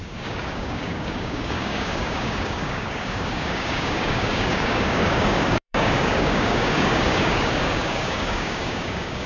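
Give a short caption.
Sea waves washing onto the shore.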